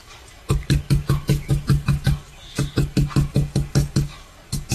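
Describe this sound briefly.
A flat paintbrush pouncing paint onto the roof edge of a small wooden birdhouse.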